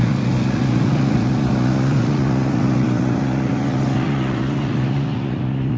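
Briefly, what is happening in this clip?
Airboat passing on the river, its engine and air propeller making a loud, steady drone with a hiss on top; it is running slowed down.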